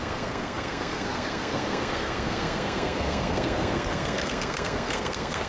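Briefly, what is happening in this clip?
Ocean surf washing over and around rocks, a steady rush of water.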